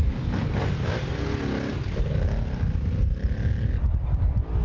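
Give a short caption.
Motorcycle engine being revved and ridden hard, its pitch rising and falling several times over a heavy low rumble.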